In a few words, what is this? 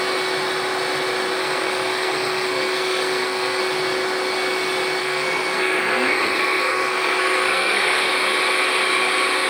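vacuum cleaner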